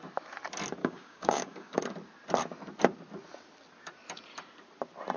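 Socket wrench ratchet working the 8 mm bolt inside the door-handle recess. It clicks in short runs about twice a second, then gives a few lone ticks, and makes one more run near the end.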